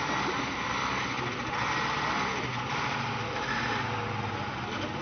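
Small engine of a lure-coursing machine running steadily as it pulls the lure, with faint voices in the background.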